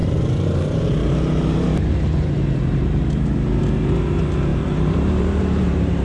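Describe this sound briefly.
Polaris RZR Turbo side-by-side engine, heard from the cab while being driven, its revs rising and falling again and again with the throttle.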